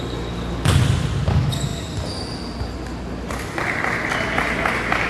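A volleyball is struck hard about half a second in, a single loud smack that rings on in the echoing sports hall. Shoes squeak briefly on the court floor afterwards.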